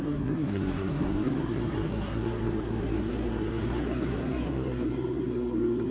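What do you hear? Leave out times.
Single-cylinder engine of a KTM Duke 390 heard from the rider's seat while riding, its pitch rising and falling with throttle and gear changes. Wind rushes steadily over the microphone.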